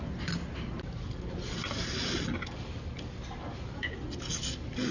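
A man slurping noodles in a few short, hissy pulls, the loudest near the end, with a few light clinks of chopsticks against the bowl and dishes.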